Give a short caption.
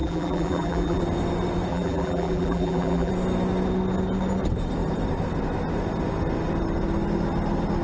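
Race car engine heard from the cockpit under hard acceleration, its note climbing steadily.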